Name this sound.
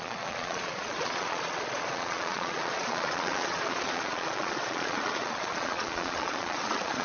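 stream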